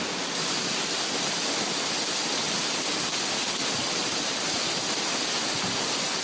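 Steady rain falling on wet pavement and grass, an even hiss that holds at one level throughout. A short voice sounds at the very start.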